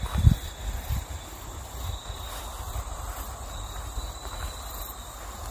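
Insects trilling steadily in one continuous high tone. A few soft low thumps of footsteps on the grassy path come in the first second or so.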